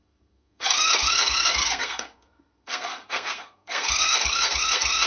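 Electric starter cranking a freshly rebuilt air-cooled 250 cc single-cylinder Jianshe ATV engine in three bursts, the middle one short, on its first start attempt after new rings, valve seals, tappets and camshaft.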